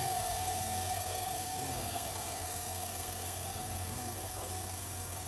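Steady hissing noise that slowly fades, with a steady hum under it.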